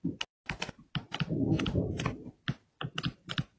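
Stylus pen tapping and scraping on a tablet screen as words are handwritten: a run of quick, irregular clicks, with a short stretch of scratchy rubbing about a second in.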